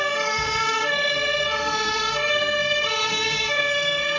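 Fire engine's two-tone siren alternating steadily between a high and a low note, each held about 0.7 s.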